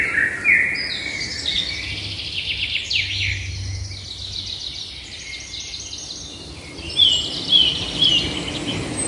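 Several songbirds singing at once in the woods: overlapping trills and short falling whistles, with a run of three quick falling notes about seven seconds in and thin high notes near the end, over a faint steady outdoor hush.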